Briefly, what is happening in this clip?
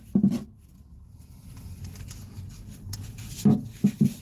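Handling noise from a phone camera moving through a cramped space.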